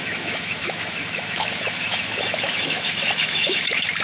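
Water trickling and dripping, with small scattered clicks and taps and a cluster of sharper clicks near the end.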